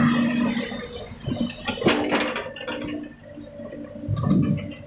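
Excavator engine running, with the steel bucket digging and scraping into loose rocky soil: a clatter of stones about two seconds in and a low rumble of shifting earth near five seconds.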